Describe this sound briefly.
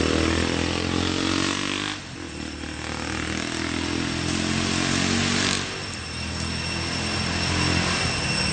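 An engine running.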